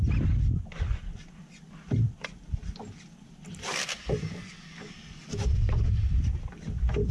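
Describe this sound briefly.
Wind buffeting the microphone in irregular gusts and water slapping against the hull of a small open fishing boat.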